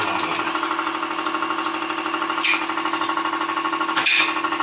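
Aquaguard water purifier's pump running with a steady vibrating hum. Two sharp knocks cut across it, the louder one near the end.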